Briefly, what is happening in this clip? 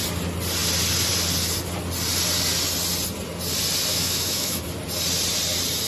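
High-speed automatic facial tissue packing machinery running.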